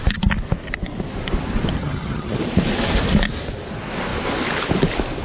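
Surf washing over rocks and splashing directly onto a waterproof action camera at the waterline: a rushing wash that swells about halfway through, with frequent sharp knocks and clicks of water striking the camera housing.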